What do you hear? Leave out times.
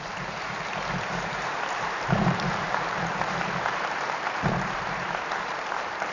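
Audience applauding.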